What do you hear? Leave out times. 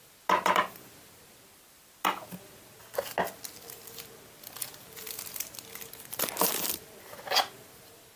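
Hands handling small plastic camera mounts and packaging: crinkling and tearing of plastic wrap with sharp clicks and knocks of hard plastic parts, in irregular bursts.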